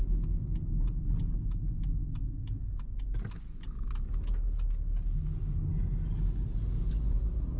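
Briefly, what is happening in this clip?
Cabin sound of a BMW 218i Active Tourer with its 1.5-litre petrol engine, driving slowly on city streets: a steady low rumble of engine and tyres.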